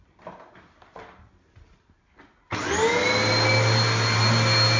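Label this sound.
vacuum cleaner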